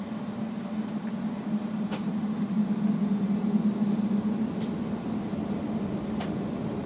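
Steady cabin hum inside a Boeing 757-200 taxiing, the engines at low taxi power together with the cabin air, with a low droning band throughout. A handful of short, sharp clicks sound over it.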